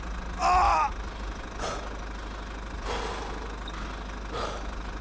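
Steady low motor hum from a small mini construction vehicle, with a short loud shouted exclamation about half a second in and a few fainter brief noises after it.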